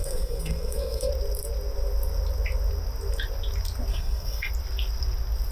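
Meat frying in an iron wok over a wood fire, sizzling with scattered short pops and crackles, over a steady low rumble.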